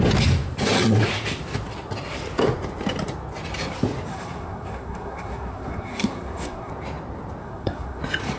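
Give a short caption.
Scattered knocks and clatter of hands handling a wooden box and a cordless drill on a workbench.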